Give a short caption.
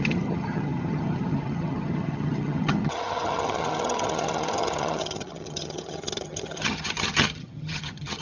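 Kitchen cooking sounds.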